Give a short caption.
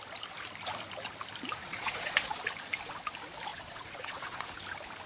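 Shallow tidal river water trickling and lapping at the edge of a mud bank, with many small ticks and pops.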